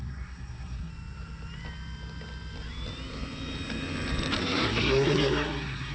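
Electric motor and propeller of a 2000 mm foam RC Cessna 182 throttling up for a takeoff roll: a whine that rises in pitch about two and a half seconds in and is loudest as the plane passes about four and a half seconds in, then eases back slightly near the end.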